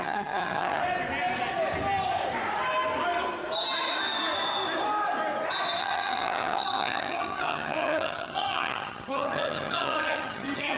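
Many voices talking at once, echoing in a gymnasium, with some thumps. Two steady high tones, each a little over a second long, sound about a third of the way in and again about halfway.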